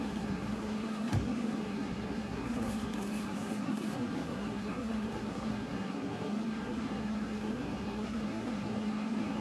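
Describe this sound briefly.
Steady low mechanical hum running unchanged.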